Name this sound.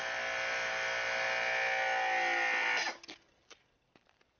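pressure washer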